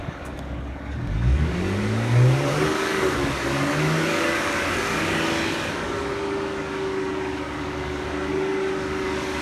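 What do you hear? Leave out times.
BMW 335i's turbocharged straight-six running during an engine carbon clean with the cleaning gas fed into its intake.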